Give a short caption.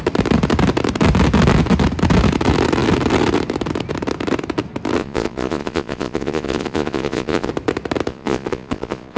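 Aerial fireworks display.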